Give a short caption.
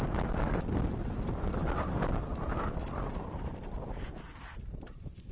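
Bicycle and handlebar-mounted camera rattling and knocking as the bike rides over a rutted dirt track, with wind buffeting the microphone.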